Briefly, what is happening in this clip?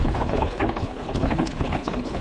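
Mountain bike rattling down a rough dirt trail: a low tyre rumble under a dense, continuous clatter of knocks as the bike hits roots and bumps.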